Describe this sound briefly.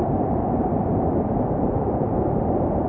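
Snowstorm ambience: wind blowing in a steady, low, dull rush, with no gusts standing out.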